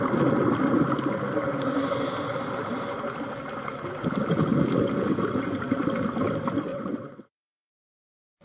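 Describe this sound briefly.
Underwater sound picked up by a diving camera.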